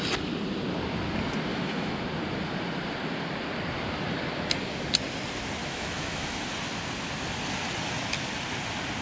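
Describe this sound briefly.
Steady wind and surf noise.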